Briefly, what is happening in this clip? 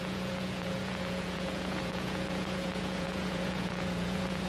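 Steady electrical hum over hiss and faint crackling static, like the noise of a degraded analog TV broadcast on a stand-by card.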